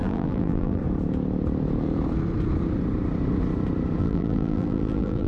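Suzuki Smash 115's single-cylinder four-stroke engine running at a steady cruise while riding.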